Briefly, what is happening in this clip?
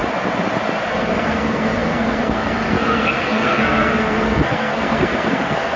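Electric locomotive-hauled train approaching in the distance: a steady low hum and rumble over a background hiss.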